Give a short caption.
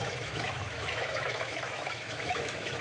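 Kitchen tap running in a steady stream, the water splashing over hands and into a metal sink as they rub and rinse under it.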